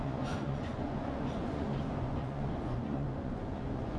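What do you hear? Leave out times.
Ride inside a 1948 St. Louis-built PCC streetcar running along its track: a steady low rumble of the car's motors and steel wheels on the rails, with scattered sharp clicks and clatter from the wheels over the track.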